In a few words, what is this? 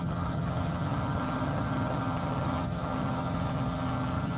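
air compressor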